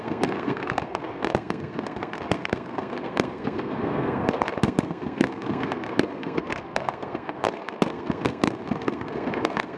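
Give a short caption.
Aerial fireworks bursting in quick succession: many sharp bangs over a dense, continuous crackle.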